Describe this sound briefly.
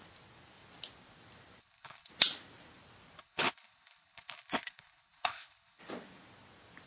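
Small disc magnets snapping against each other in a stack.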